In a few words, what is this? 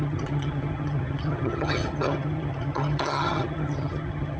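spoon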